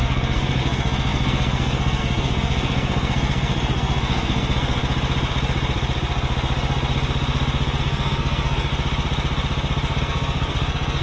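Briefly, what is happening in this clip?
Woodland Mills HM126 bandsaw mill's gas engine running steadily under load as the saw head travels along a Douglas fir log, sawing through it.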